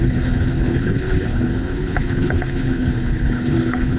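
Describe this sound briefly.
Sea-Doo personal watercraft engine running under way, its pitch dipping and climbing back several times as the throttle is eased and reopened, over a steady rush of wind noise on the microphone.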